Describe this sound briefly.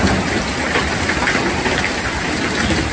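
Steady light rain falling among tree ferns: an even hiss with many separate drops ticking on the foliage.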